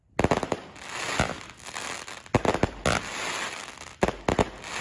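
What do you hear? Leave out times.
Lesli Stadium Wave 188-shot compound firework battery firing. A few separate shots open it.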